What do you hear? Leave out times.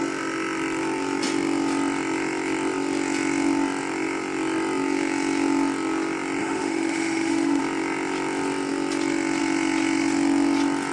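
Handheld electric massager's motor running with a steady, even hum as it is pressed against a cat's back.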